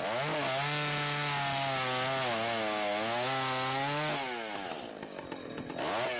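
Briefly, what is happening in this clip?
Vintage Husqvarna 1100 two-stroke chainsaw with a bow bar cutting oak logs, its engine pitch sagging under load in each cut and climbing again between cuts.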